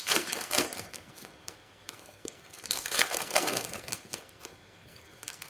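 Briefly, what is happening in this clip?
Foil trading-card packs being torn open and crinkled by hand, one after another.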